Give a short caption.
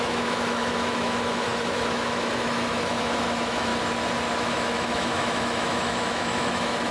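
300 kW Generac standby diesel generator set starting.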